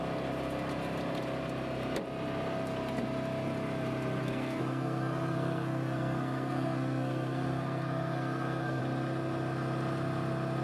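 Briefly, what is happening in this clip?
Steady drone of a herring gillnet boat's engine and hydraulic net reel running.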